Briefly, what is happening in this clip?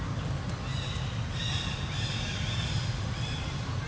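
Repeated short, high bird calls over a steady low rumble, with a few faint clicks.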